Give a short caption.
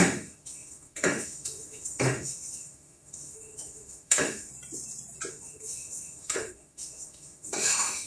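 Metal spoon stirring milk in a stainless steel pot, clinking and scraping against the pot's sides and bottom over and over.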